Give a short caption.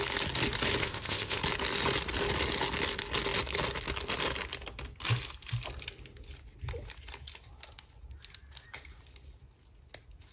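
Clear plastic blister tray and plastic wrapping crinkling and crackling as figure parts are handled and pulled out.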